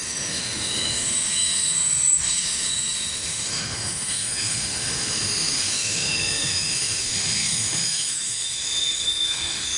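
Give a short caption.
Double-stack container cars of a CSX intermodal freight train rolling past, with a steady rumble of wheels on rail. High-pitched wheel squeal comes and goes throughout.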